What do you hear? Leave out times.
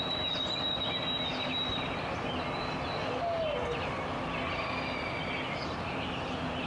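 Songbirds chirping and calling.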